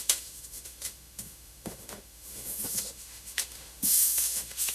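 Handwritten paper cards being gathered up off a tabletop: faint light taps and papery rustles, with a longer swish of paper sliding about four seconds in.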